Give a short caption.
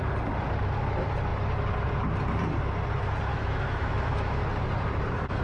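Steady rumble and rushing noise of a semi-truck being fuelled with diesel at a truck-stop pump.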